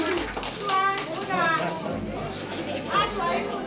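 Chatter: several people talking over one another, some voices high-pitched.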